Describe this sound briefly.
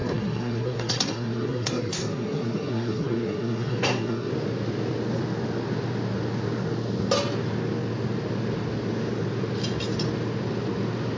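Kitchen utensil sounds: a steel spatula knocking and scraping in a wok, with scattered sharp clinks of steel utensils over a steady low hum.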